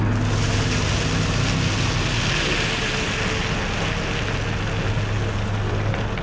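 A Case 580 Super backhoe loader's diesel engine runs steadily with a low hum while gravel pours from its raised front bucket onto a pile. The falling stone gives a hiss that is strongest about two and a half to three and a half seconds in, and a few light clicks come near the end.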